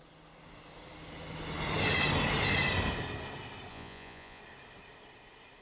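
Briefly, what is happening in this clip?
A train passing by.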